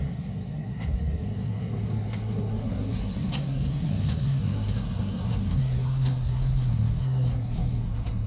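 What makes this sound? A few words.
vehicle engine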